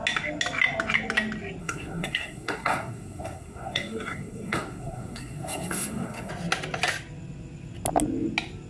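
Measuring spoon scraping yogurt out of a ceramic bowl and knocking against the bowl and small plastic containers: light clicks and scrapes in irregular clusters, the sharpest few near the end.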